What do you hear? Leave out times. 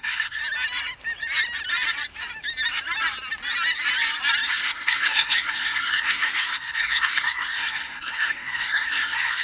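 A large flock of wild geese honking continuously as it flies overhead, many overlapping calls at once.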